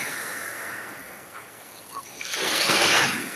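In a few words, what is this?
sea waves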